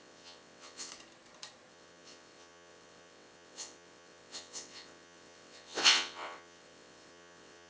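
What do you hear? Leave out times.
Lock picks working in the keyway of a Keso 2000 lock cylinder, whose pins sit on three axes: scattered light metallic clicks and ticks.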